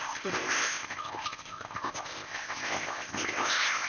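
Wet mud and water splashing in irregular bursts as a baby Asian elephant thrashes in a muddy puddle.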